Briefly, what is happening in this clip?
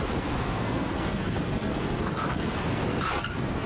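Steady wind rushing over the microphone of a skydiver's head-mounted camera during descent under an open parachute.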